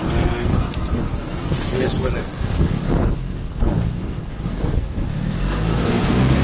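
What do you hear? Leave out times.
1924 Bullnose Morris Cowley's four-cylinder side-valve engine and drivetrain running steadily under way in top gear, heard from inside the open-topped car.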